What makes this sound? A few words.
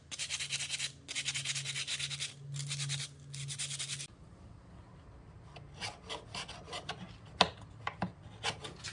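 sandpaper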